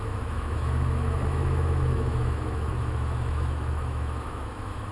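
A low mechanical hum, like a running engine or motor, swells up and stops about four and a half seconds in, over a steady background hiss.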